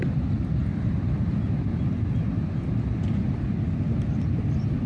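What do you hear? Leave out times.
Wind buffeting the microphone: a steady, irregular low rumble.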